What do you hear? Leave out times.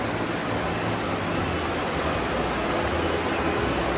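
Steady background din with a low hum that comes and goes, and indistinct voices.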